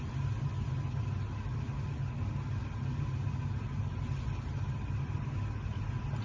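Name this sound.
hum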